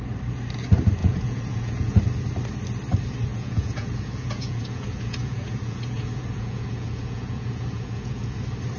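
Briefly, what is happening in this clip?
Scattered soft clicks and taps.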